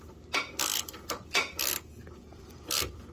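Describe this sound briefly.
Hand ratchet with a 5/32 Allen socket clicking in short, uneven runs as it drives a set screw into the lower steering shaft.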